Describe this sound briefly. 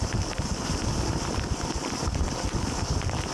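Dishwasher wash cycle heard from inside the tub: jets of water from the spray arm splashing over the racks and dishes and against the camera. A steady, churning rush with a heavy low rumble and scattered small ticks.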